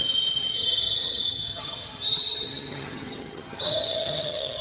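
Basketball game sounds: a ball bouncing on the court floor with several high-pitched sneaker squeaks.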